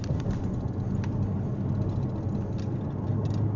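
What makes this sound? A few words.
car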